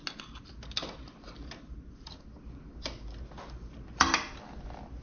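Metal parts of a motorcycle rearset, the brake lever and its base plate, clicking and clinking against each other as they are fitted together by hand. The clicks are irregular and sharp, the loudest about four seconds in.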